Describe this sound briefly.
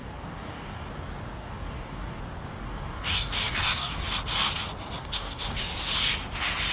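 Fingers rubbing and wiping across the GoPro camera's housing right at its microphone.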